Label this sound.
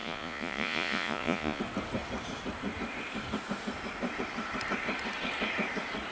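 steam locomotive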